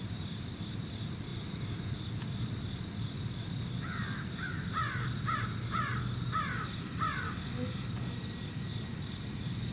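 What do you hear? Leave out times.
A steady high-pitched insect drone, with a bird calling in four runs of short repeated calls.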